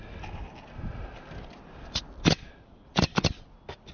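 Pneumatic roofing nailer driving nails through asphalt shingles: about six sharp shots, two a little past halfway and a quick cluster near the end.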